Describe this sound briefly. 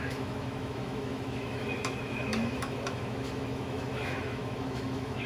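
Dishes and cutlery clinking now and then over a steady low hum.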